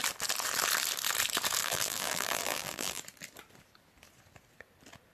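Panini FIFA 365 card packet crinkling and tearing as it is ripped open by hand, a dense crackle for about three seconds. It is followed by a few faint clicks as the cards are handled.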